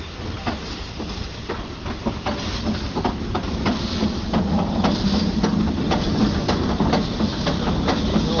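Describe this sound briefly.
Saxon IV K narrow-gauge steam locomotive 99 516 under way.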